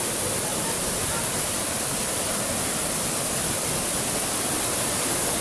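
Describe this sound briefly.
Waterfall's steady rushing roar of falling water, growing slightly louder.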